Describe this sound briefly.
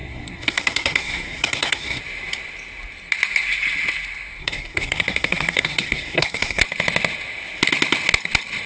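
Bursts of automatic weapons fire in a firefight: rapid strings of sharp cracks, several bursts in a row with short gaps between them.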